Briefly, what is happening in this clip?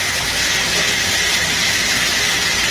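Water running steadily from a bathtub tap, an even rushing that holds without a break.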